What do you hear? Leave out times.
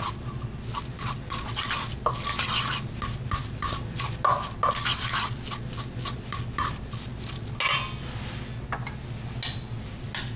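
A fork mashing and stirring egg yolks and pesto in a bowl, its tines clicking and scraping against the bowl in quick, irregular taps.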